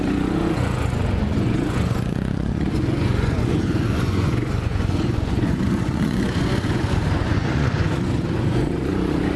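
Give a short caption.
Motorcycle engines running at low speed on grass, revving up and dropping back over and over, with the rider's own bike close by.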